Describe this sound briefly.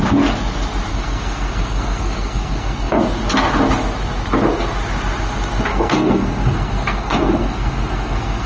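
Diesel engine of heavy earthmoving machinery running, with irregular sharp clanks and knocks of metal and soil.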